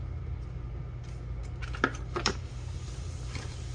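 Folded paper instruction leaflet being handled and unfolded: a few short, crisp paper crackles about two seconds in, over a steady low hum.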